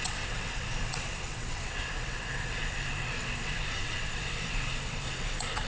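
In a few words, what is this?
computer mouse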